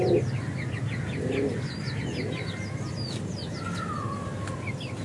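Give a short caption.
Small birds chirp in quick, high, falling notes again and again.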